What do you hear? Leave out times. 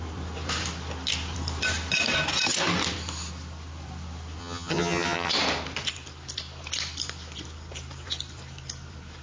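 Dishes and utensils clinking and clattering on a dining table, with scattered taps and small knocks of bowls, chopsticks and a plastic container being handled and cleared away.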